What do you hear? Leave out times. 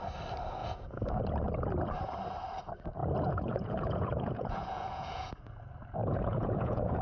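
Scuba diver breathing through a regulator underwater.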